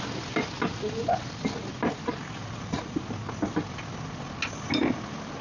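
Wooden spatula stirring a thick eggplant curry in a non-stick frying pan: scattered light clicks and scrapes against the pan over a faint simmer, with a louder knock about five seconds in.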